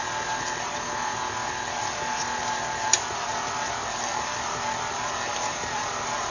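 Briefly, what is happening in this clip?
KitchenAid stand mixer's motor running with a steady whirring hum as its beater mixes cookie dough.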